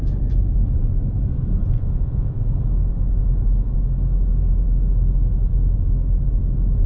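Wind buffeting the camera microphone, a steady low rumble, with a few crunching footsteps on gravel in the first half-second.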